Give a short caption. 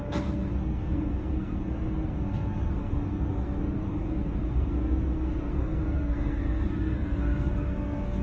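Interior of a Tokyu 3020 series electric train car setting off.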